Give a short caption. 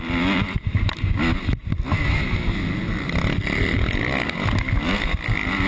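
Motocross dirt bike engine at racing speed, its revs rising and falling over and over as the throttle opens and closes through the corners. The sound drops out briefly several times.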